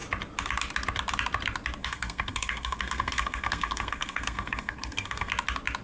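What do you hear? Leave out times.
Rapid typing on a GMMK Full Size mechanical keyboard with Gateron Red linear switches and HyperX keycaps.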